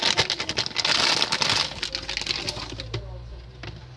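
Clear plastic packaging bag crinkling loudly for about two seconds as it is handled, then fainter rustling and small clicks of handling that die away toward the end.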